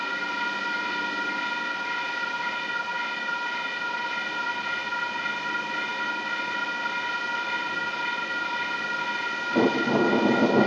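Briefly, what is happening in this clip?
Steady rain hiss.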